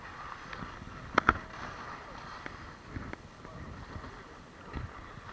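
Skis sliding and scraping over packed snow on a downhill run, a faint hiss, with two sharp clicks close together about one and a half seconds in.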